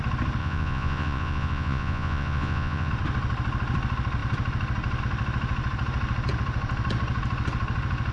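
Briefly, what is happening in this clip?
Archive AM60 125cc single-cylinder motorcycle engine idling steadily.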